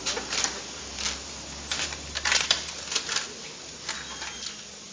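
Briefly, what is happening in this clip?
Light handling noise: scattered small clicks and rustles, irregular, over a faint low hum.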